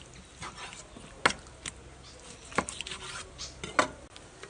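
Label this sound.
knife chopping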